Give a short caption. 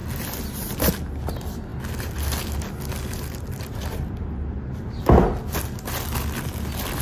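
Hands unpacking packaging: plastic and paper crinkling and tearing, with scattered light clicks and knocks as items are handled.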